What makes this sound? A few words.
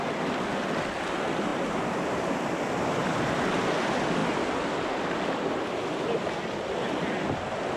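river rapid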